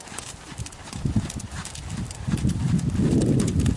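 A horse trotting on a sand arena, its hoofbeats dull thuds that grow louder about halfway through.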